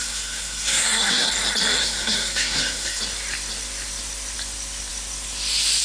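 A pause in a Quran recitation heard through a hall PA system, with a steady electrical hum. Between about a half and two and a half seconds in there are a few short voice sounds and clicks. Near the end comes a breathy hiss into the microphone as the reciter draws breath.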